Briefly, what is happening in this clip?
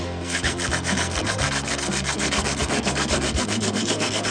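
Sandpaper rubbed by hand over the painted steel body of a car in quick back-and-forth strokes, scuffing the paint down to bare metal around a dent.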